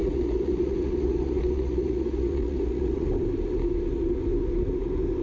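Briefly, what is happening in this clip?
Steady wind roar over the bike-mounted camera's microphone while riding a road bike at speed, with a strong low rumble.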